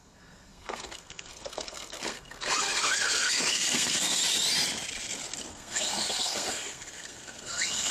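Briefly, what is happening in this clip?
ARRMA Kraton 6S RC truck's brushless electric motor whining up and down in pitch through repeated bursts of throttle, mixed with the hiss of its tyres in dirt and gravel.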